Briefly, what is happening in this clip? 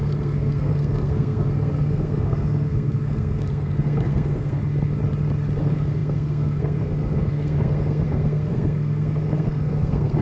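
Snowmobile engine running at a steady speed, heard from on board while towing a skier: one constant drone under the rushing noise of the ride.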